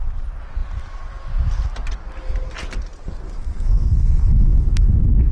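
Footsteps on gravel with wind rumbling on the microphone. The rumble is strongest near the end, and a few sharp clicks are heard.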